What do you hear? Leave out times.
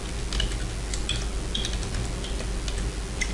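Typing on a computer keyboard: faint, irregular keystroke clicks in quick runs, over a steady low hum.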